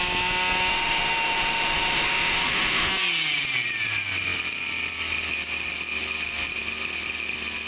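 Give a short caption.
Tanaka 27cc two-stroke backpack brush cutter engine idling.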